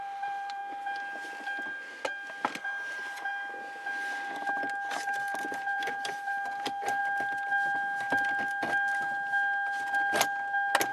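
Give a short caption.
Plastic dash trim around a Lexus ES330's factory radio clicking and rattling as it is pried and pulled loose by hand.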